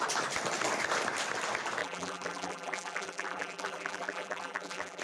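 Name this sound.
applause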